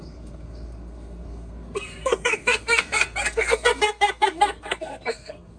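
Small plastic trigger spray bottle squirted rapidly over and over, about five squirts a second, for roughly three and a half seconds from about two seconds in. Each squirt gives a squeaky click and a short hiss of mist.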